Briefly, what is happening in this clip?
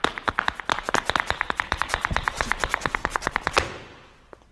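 Folklórico dancers' heeled boots striking hard pavement in rapid zapateado footwork.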